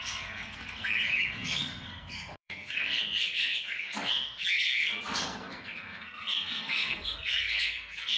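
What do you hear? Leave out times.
Cockatiels calling.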